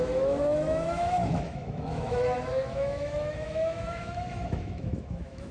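Ford Mustang engine revving hard as the car accelerates away. The pitch climbs for about two seconds, drops sharply at an upshift, then climbs again more slowly and fades as the car pulls off.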